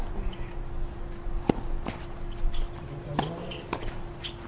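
Tennis rally: three sharp racket-on-ball hits about a second and a half apart, with fainter ticks of bounces and footsteps on the clay between them. A faint steady hum runs underneath.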